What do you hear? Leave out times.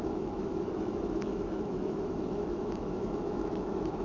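Steady cabin drone of a Boeing 737-300 taxiing after landing, its CFM56 engines turning at low power.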